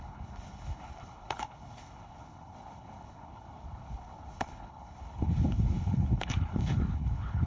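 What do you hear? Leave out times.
Baseballs popping into a catcher's mitt.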